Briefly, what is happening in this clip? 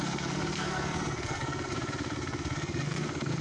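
Dirt bike engine heard from on board, revving up and down as it rides the trail.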